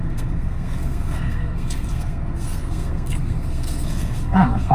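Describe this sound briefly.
Steady low hum of a car cabin, its engine and ventilation running.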